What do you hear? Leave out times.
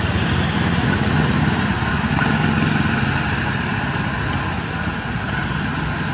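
A motor vehicle engine running.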